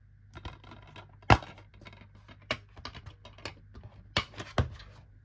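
Hard plastic DVD case being handled and opened, a run of clicks and rattles. Sharp clicks come as the disc is pressed off its centre hub and lifted out. The loudest snap comes just under one and a half seconds in, with two more sharp clicks near the end.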